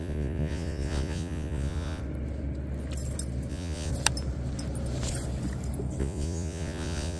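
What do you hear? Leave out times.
A boat motor running steadily, with a thin steady whine coming and going and light rattling and a few sharp clicks over it.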